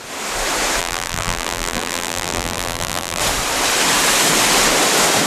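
Sea surf breaking and washing over rocks, a steady roar with wind buffeting the microphone. It fades in over the first half second.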